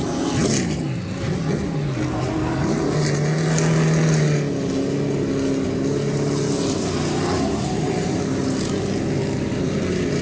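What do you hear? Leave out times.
Several super late model race cars' V8 engines running as they go by on track, their pitches rising and falling as the cars pass.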